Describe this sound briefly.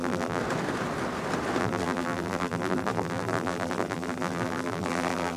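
Steady rain and wind on the greenhouse roof, heard from inside as an even hiss.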